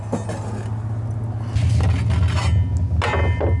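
Clinks and scrapes of a metal spatula as pizzas are lifted off cedar planks on a ceramic grill, over a low motorcycle-engine rumble from Harley-Davidsons that grows louder a little under two seconds in.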